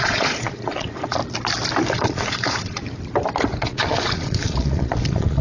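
Water splashed from a crumpled plastic bottle onto dry dirt and stones, heard as a run of short, uneven splashes and crackles.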